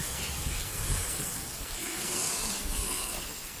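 Outdoor bush ambience: a steady high insect hiss with a low rumble underneath, and a short low sound near the end.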